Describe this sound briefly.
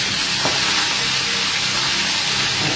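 A stuffed meat roast sizzling steadily as it browns in a frying pan.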